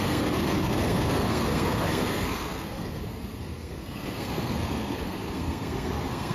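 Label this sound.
ocean waves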